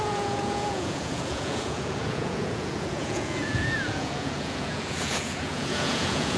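Small surf washing onto a sandy, rocky beach, a steady rush of waves. A drawn-out falling vocal sound trails off about half a second in, and there is a brief click about five seconds in.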